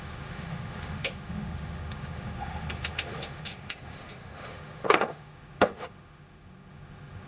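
Metal clicks and knocks of hand tools and parts on a truck's A/C compressor and its mounting bolts, with a quick run of light clicks about two and a half seconds in and the loudest knock about four and a half seconds in, over a low steady rumble.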